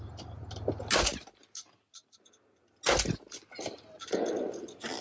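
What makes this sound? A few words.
shotgun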